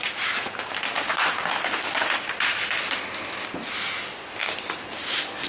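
Newspaper pages being turned and handled: a run of sharp crackles and rustles of newsprint, loudest about one and a half seconds in, then a few more short crackles near the end as a hand settles on the page.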